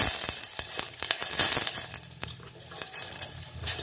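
Milk poured into a hot steel pot with a little oil in it, crackling and sizzling where it hits the hot metal; the crackle thins out over the first few seconds as the pot cools.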